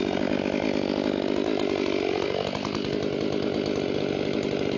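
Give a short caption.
Stihl MS500i fuel-injected two-stroke chainsaw running steadily.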